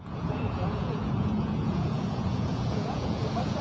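Steady outdoor background noise, an even low hiss and hum with no voice in it, rising out of a moment of silence just after the start.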